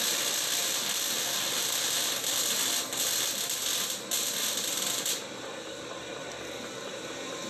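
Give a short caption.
Lathe drilling a steel bearing cap with a large twist drill: a steady, harsh, hiss-like cutting noise over the running machine.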